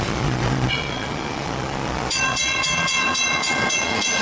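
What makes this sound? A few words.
steam whistle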